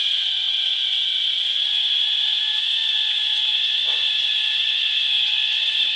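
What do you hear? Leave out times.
Two small electric motors of a K'nex paddle-wheel boat running with a steady high whine through their plastic gearing.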